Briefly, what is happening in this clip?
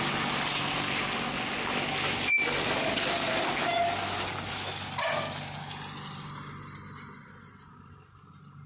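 Eicher tractor-trailer's diesel engine running as the truck drives off.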